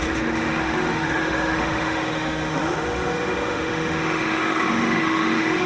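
A steady hum made of several held tones, with no clear knocks or clanks over it.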